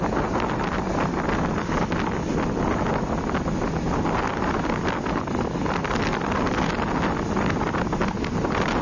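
Wind buffeting the phone's microphone, a loud, steady, gusty rumble.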